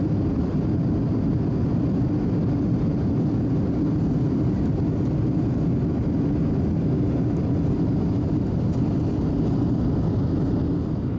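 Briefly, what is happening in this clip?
Steady roar of a Boeing 737-800's CFM56 jet engines and rushing air, heard inside the passenger cabin.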